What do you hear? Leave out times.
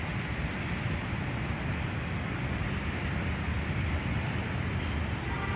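Steady noise of city road traffic.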